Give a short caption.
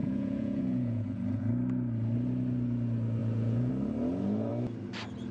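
Turbocharged 3.2-litre V6 of a 1997 Acura NSX with a custom exhaust, running at low revs as the car is eased away on the clutch in a manual gearbox.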